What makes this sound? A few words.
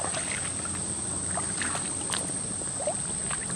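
creek water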